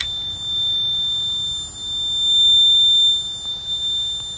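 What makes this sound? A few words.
multimeter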